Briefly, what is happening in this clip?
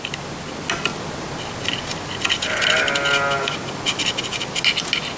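Light metal clicks and taps of a screwdriver and feeler gauge working on a Ford Model A distributor's breaker points while the point gap is set.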